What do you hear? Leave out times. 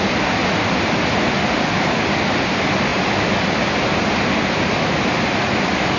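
Steady rain falling on trees and foliage, an even, unbroken rush of rain.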